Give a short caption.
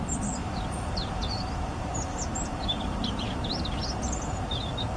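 Small birds chirping.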